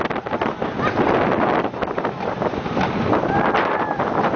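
Bobsled roller coaster car running fast down its track: wind rushing over the microphone and the rattle and clatter of the car's wheels on the trough.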